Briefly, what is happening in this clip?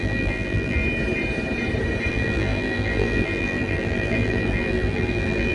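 Freight train of covered hopper cars rolling past: a steady rumble and clatter of steel wheels on rail, with a thin high-pitched tone held over it.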